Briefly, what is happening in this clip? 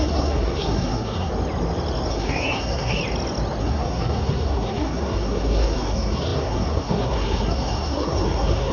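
Outdoor ambience of insects.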